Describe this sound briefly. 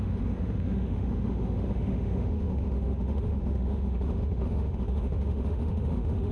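Rock-racing buggy's engine running loud and steady at idle while the car stands still.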